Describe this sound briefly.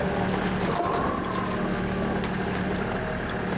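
A sailboat's inboard engine running at a steady pitch while the boat is under way, over wind and water noise.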